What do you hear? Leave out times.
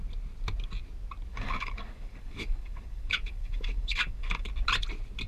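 Foam pool noodle rubbing and scraping against the plastic rim and walls of a kayak's center hatch as it is worked into place by hand.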